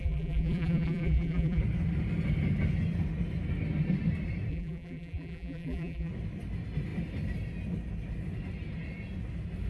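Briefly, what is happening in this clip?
Freight cars of a long train rolling past on the rails.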